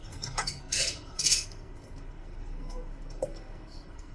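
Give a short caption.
Soft boiled tomatoes being squashed by hand against a perforated stainless-steel strainer bowl to work out a purée: irregular wet squishing and scraping with short metallic rasps and clinks.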